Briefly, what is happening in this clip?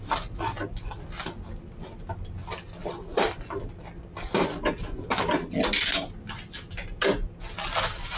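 Paper and tape wrapping being peeled and unwound from a packed item, rustling and crinkling, with scattered small clicks and knocks as it is handled.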